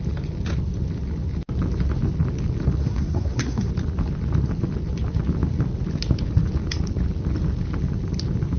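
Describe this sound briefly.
Fire crackling: scattered sharp pops and snaps over a steady low rumble.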